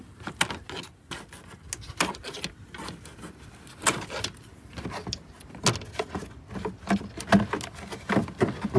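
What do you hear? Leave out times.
Irregular clicks, taps and small plastic snaps of a hand tool working plastic push-pin clips and trim pieces loose from an SUV's radiator core support cover.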